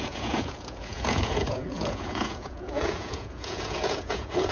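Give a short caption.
Bread knife sawing through the hard crust of a homemade boule, the crust crackling and crunching with each stroke.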